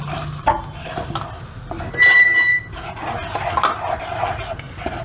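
Spoon stirring and scraping wheat and rice flour being roasted dry in a steel saucepan, with scrapes and light taps against the pan. A brief high squeal a little over two seconds in is the loudest sound.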